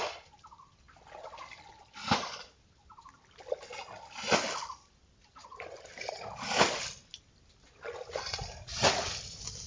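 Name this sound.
water splashing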